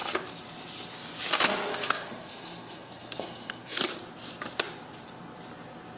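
Paper rustling and crinkling as a folded paper card and its envelope are handled and opened out, with a few sharper crackles about 1.4, 3.5 and 4.5 seconds in.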